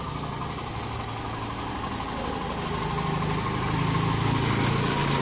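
Hero Glamour Xtech's 125 cc single-cylinder engine idling with a steady low hum, gradually getting louder.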